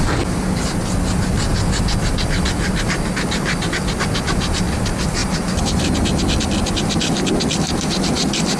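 A knife blade scraping birch bark in quick, even strokes, about five a second, shaving it into fine tinder to light a fire.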